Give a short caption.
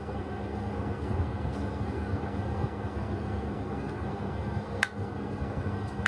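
Toy plastic knife and plastic cutting board clicking as they are handled.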